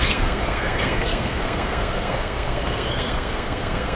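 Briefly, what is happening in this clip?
A flock of small birds, mostly red-cowled cardinals, gives scattered short chirps and brief whistled notes that rise or fall, over a steady low rumble.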